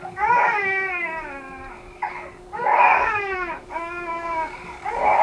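A boy sobbing: a series of high wails that each fall in pitch, with pauses between them, over a steady low hum. A short knock comes near the end.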